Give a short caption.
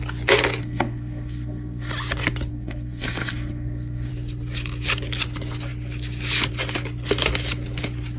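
Foil wrapper of a Pokémon booster pack crinkling and tearing open, preceded by several sharp taps and knocks. Afterwards, light clicks of trading cards being handled.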